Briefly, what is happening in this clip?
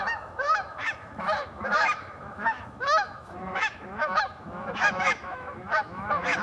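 A flock of geese honking as they fly overhead.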